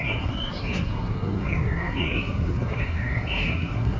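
Birds chirping: a string of short, quick notes, some sliding up or down in pitch, over a steady low rumble of background noise.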